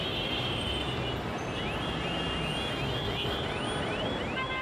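Dense city street traffic: a steady wash of engine and road noise, with a high horn-like tone at the start and then a rapid run of short rising chirps, about three a second, through the second half.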